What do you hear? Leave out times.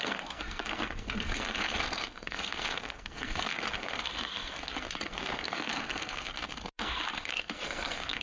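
Snails and duck eggs sizzling and crackling in a large hot wok, with many sharp clicks as the shells hit the pan and are stirred.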